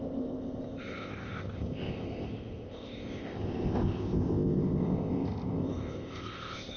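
Wind blowing across the microphone over the steady wash of small waves breaking on a sandy beach.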